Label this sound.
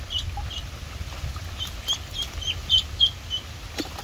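duckling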